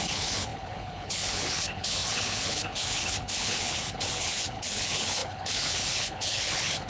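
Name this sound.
spray gun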